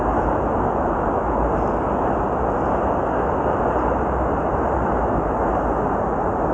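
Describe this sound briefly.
Sea waves breaking and washing, mixed with wind rumbling on the microphone: a steady, even rush with no single crash standing out.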